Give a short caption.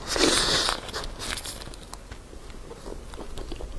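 Close-miked biting and chewing of a soft pink filled bun.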